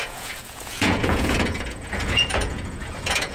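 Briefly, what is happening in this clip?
Feet climbing the rungs of a metal ladder leaned against a barn wall: a string of irregular knocks and creaks.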